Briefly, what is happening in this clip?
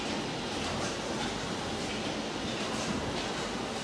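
Carrot packing line running: the bagging machine and conveyors give a steady mechanical clatter.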